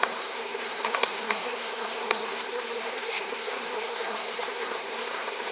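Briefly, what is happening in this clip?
Steady buzzing of a swarm of honeybees around their opened feral nest as the comb is cut out.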